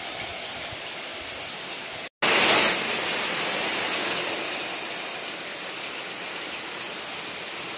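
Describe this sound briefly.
Heavy rain pouring down onto plants and ground: a steady hiss.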